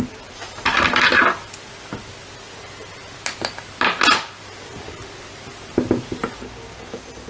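Fly-tying bench handling: the vise and a metal UV torch being moved. There is a short scraping rustle about half a second in, then a quick run of sharp metallic clicks and clinks around three and a half seconds in, the loudest sound here, and a few softer ticks near the end.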